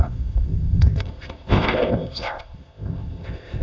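Wind rumbling on the microphone that cuts off suddenly about a second in, followed by a few bursts of handling and knocking noise from gear being handled on a plastic kayak.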